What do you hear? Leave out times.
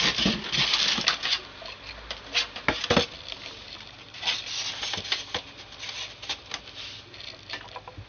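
Cardboard box and polystyrene packing insert being handled: irregular rustling, scraping and sharp knocks in bursts, with short pauses between.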